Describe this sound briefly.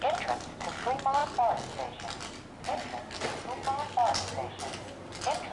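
Talking Signs handheld infrared receiver playing a recorded spoken message through its small speaker in short repeated phrases as it picks up the sign's beam, with sharp taps of a long white cane.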